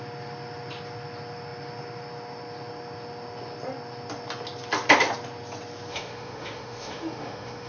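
Light clicks and clinks of hand work in a truck's engine bay, the loudest a short clatter a little past halfway, over a steady electrical hum.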